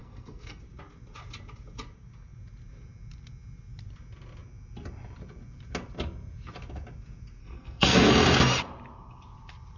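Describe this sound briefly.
Milwaukee M12 FUEL cordless driver spinning screws at an air-conditioning condenser's electrical access panel.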